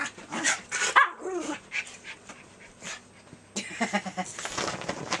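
Miniature schnauzers play-fighting, barking and yipping in short, sharp calls, with a loud yelp about a second in and a dense run of barks in the last two seconds.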